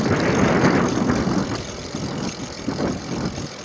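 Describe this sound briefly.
Bicycle riding noise: a steady rush of movement and wind on the microphone, with scattered clicks and rattles from the bike and a couple of louder gusts.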